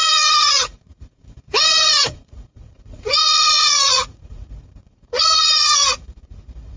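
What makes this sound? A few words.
goat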